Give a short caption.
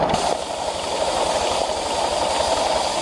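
Ride-on scale live-steam Pacific (4-6-2) locomotive running with its passenger train: a steady rumble of wheels on the track and the engine working.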